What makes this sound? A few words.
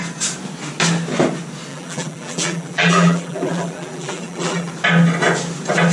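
metal clanking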